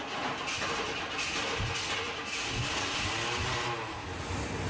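Old Chevy truck's engine running just after being started, with its pitch rising and falling once around the middle.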